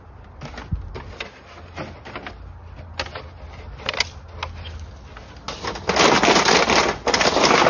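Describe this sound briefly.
Metal stovepipe for a camping wood stove being handled and fitted together: scattered light clinks and knocks.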